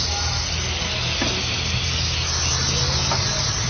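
Aerosol can of Fluid Film rust inhibitor spraying in one continuous hiss, with a steady low hum underneath.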